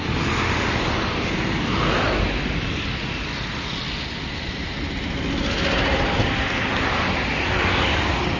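Road traffic passing close by: a steady rushing noise that swells as vehicles go past, about two seconds in and again from about five and a half to seven and a half seconds in.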